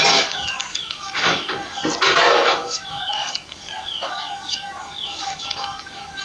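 Background bird calls, probably poultry: a run of short falling chirps, with a few louder, noisier calls in the first three seconds.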